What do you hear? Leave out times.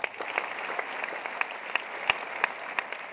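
Audience applauding.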